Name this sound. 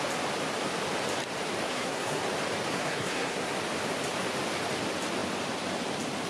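stream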